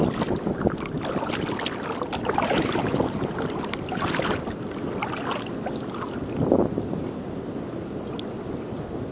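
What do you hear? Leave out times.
Kayak paddle strokes, the blades splashing and dripping water in an uneven rhythm, with wind buffeting the microphone.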